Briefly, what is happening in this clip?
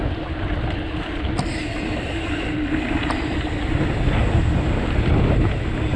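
Mountain bike rolling over a dirt trail: tyre rumble and frame rattle with wind buffeting the microphone, and a steady hum underneath.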